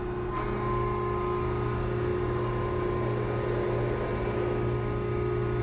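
Steady hum and whine of the hydraulic system driving a Putzmeister MX 36-40Z placing boom as a boom valve is opened from the radio remote. A faint click comes about three-quarters of half a second in, and the whine grows slightly stronger after it.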